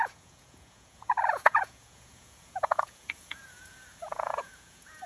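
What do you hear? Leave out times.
Wild turkey tom gobbling at close range.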